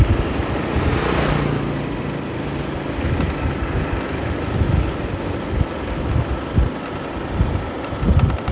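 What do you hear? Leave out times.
Wind buffeting the microphone on a moving motorcycle, with a steady low rumble.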